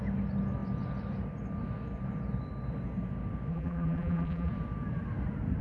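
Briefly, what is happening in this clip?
A steady low mechanical rumble.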